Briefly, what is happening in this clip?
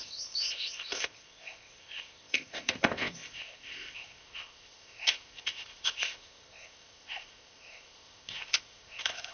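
Large knife cutting and splitting green bamboo poles.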